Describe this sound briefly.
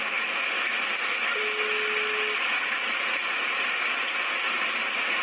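Heavy rain pouring down: a loud, steady hiss.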